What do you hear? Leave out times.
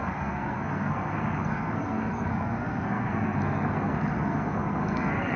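Steady outdoor background rumble of distant traffic, a constant low hum and hiss with no distinct events.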